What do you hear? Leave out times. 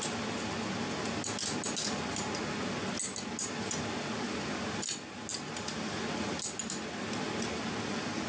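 Metal clinks and taps of bolts, washers and a wrench as a Ramsey RE-8000 winch is bolted down to a steel receiver-mount plate with grade 8 bolts. Scattered sharp clicks throughout.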